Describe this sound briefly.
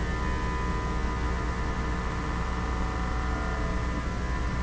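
Built-in pump of a Fieldpiece SDMN6 manometer running faintly with a steady whine of several high tones over a low hum, as the vacuum on the pressure switch is stepped down. The tones shift slightly in pitch as the reading falls.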